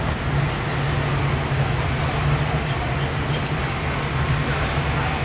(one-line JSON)
{"title": "No., Fuhou Street, East District, Hsinchu City, Taiwan - Early Evening near the Moat Park", "date": "2019-08-13 18:01:00", "description": "From the three smokestacks sculpture at the moat park, a group of teenagers can just be heard talking as they wait for a bus. Waterfowl are also nearby. A man bangs pots, while cleaning them outside, at the yakiniku barbecue restaurant across the street. Stereo mics (Audiotalaia-Primo ECM 172), recorded via Olympus LS-10.", "latitude": "24.81", "longitude": "120.97", "altitude": "24", "timezone": "Asia/Taipei"}